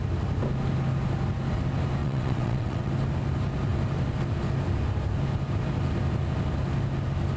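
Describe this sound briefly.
Cummins ISM diesel engine of an MCI D4500CT coach running steadily at highway cruising speed, heard from inside the passenger cabin as a constant low drone mixed with road noise.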